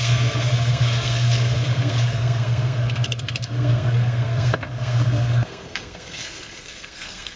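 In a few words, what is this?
range hood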